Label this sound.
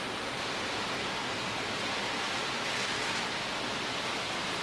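noise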